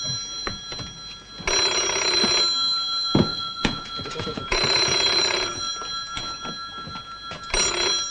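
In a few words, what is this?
telephone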